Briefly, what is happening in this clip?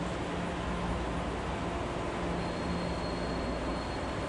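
Steady hum and rumble of BART trains standing at the platform with their doors open.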